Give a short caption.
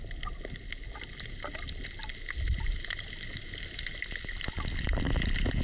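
Muffled water sloshing and gurgling picked up by a camera held underwater while snorkeling.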